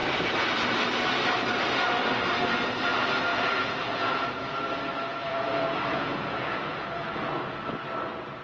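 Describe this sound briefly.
Boeing 777-200LR's twin GE90 turbofan engines at climb-out power as the airliner passes overhead after takeoff.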